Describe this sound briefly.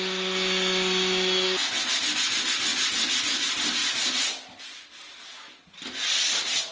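Random orbital sander running steadily against a Baltic birch plywood bowl: a constant motor hum over the rasp of the pad on the wood.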